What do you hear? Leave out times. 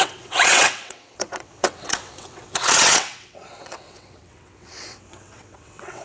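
Cordless drill-driver run in a series of short bursts, driving in screws to fasten the snowmobile's headlight assembly and hood plastics, with a few sharp knocks in between.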